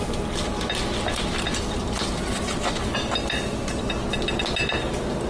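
Knife and fork clicking and scraping against a plate while cutting into a roasted whole duck, with small clusters of sharper, briefly ringing clinks about three seconds in and again near five seconds.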